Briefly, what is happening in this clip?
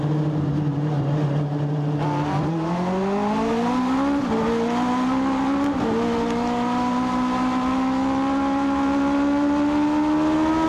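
Legends race car's Yamaha four-cylinder motorcycle engine, heard from inside the cockpit: running low and steady.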